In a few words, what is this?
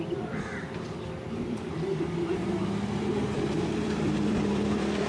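car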